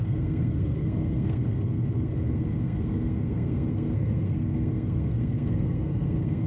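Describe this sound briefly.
Steady cabin noise inside a Boeing 737-800 climbing out after takeoff, heard from a window seat over the wing: its CFM56-7B turbofan engines and the rushing air make a loud low rumble with a few steady humming tones above it.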